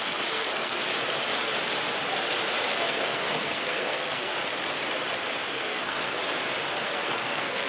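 Steady, even background hubbub of a busy exhibition hall, with no single distinct sound standing out.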